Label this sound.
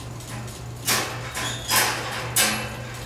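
dog crate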